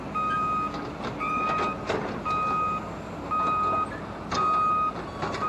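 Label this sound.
reversing alarm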